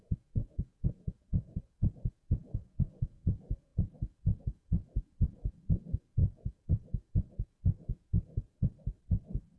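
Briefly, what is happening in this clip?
A man's heartbeat beating steadily: even, regular low thumps, recorded up close.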